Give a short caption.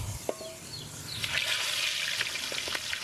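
Raw chicken pieces frying in hot oil in a wok.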